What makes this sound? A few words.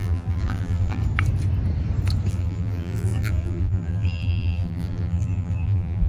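plastic bag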